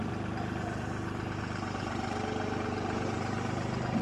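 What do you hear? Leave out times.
New Holland 3630 tractor's three-cylinder diesel engine idling steadily.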